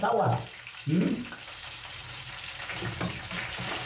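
Chicken pieces sizzling in a frying pan on a gas stove while a spoon stirs and turns them. The sizzle grows slightly louder toward the end, with a few faint scrapes. A man's voice is heard briefly in the first second and a half.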